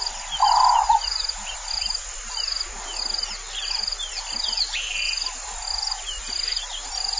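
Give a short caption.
Frogs calling at a waterhole.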